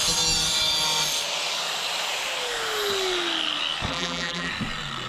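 Handheld angle grinder cutting through a black porcelain floor tile, a steady harsh grinding. In the second half the pitch falls as the motor slows.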